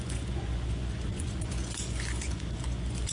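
Scissors cutting loofah netting: a few faint, short snips, the clearest about one and a half seconds in and another about a second and a half later.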